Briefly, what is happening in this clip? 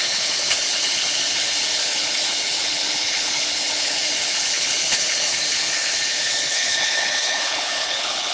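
CNC router spindle running at high speed while its bit carves a relief into a wooden board: a steady rushing cutting noise with a faint high whine.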